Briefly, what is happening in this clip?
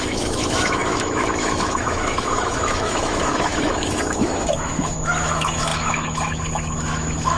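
Turbocharged Nissan 370Z's 3.7-litre V6 running just after its first start with a newly fitted big turbo kit.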